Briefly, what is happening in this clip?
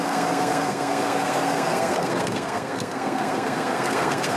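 Vintage Willys Jeep driving at a steady pace.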